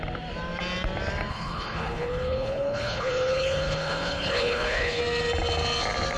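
Racing engines on the circuit accelerating through the gears, their pitch climbing steadily and dropping back at each upshift, with a couple of sharp clicks about half a second in.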